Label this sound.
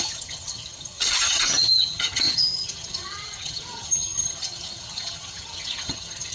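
hand water pump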